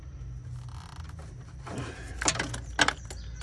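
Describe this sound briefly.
Scattered metallic clicks and knocks of a wrench working a 10 mm bolt deep in an engine bay.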